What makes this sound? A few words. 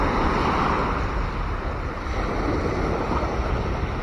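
sea waves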